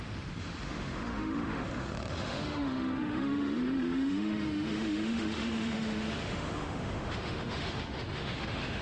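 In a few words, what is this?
motorcycle engine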